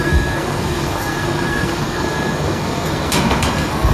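Steady mechanical hum and hiss, with a faint high steady tone that stops about two and a half seconds in. Near the end, a few sharp metallic clicks and knocks as a steel frame is handled and set onto a metal electrical cabinet.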